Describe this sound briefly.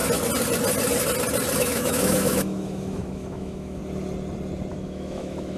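Jet boat with a Berkeley jet pump running on a river, the pump's water circulation and wind louder than the engine.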